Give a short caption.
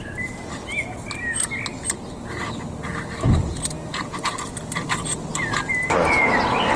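Light metallic clinks and taps as a Citroën C4's front brake caliper and its parts are handled by hand.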